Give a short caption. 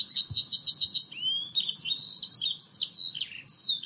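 Songbirds singing.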